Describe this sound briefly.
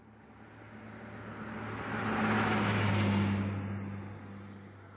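A motor vehicle passes by.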